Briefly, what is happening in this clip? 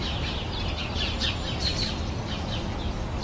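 A small songbird calling.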